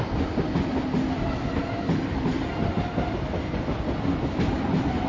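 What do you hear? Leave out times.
Two coupled ICE-T electric tilting trainsets rolling past slowly as they depart, wheels clicking steadily over rail joints and points, with a faint steady tone under the running noise.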